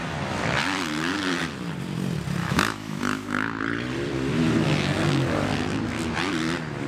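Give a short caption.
Several motocross bike engines racing around the track, revving and shifting, their pitch rising and falling as riders accelerate and brake past the camera.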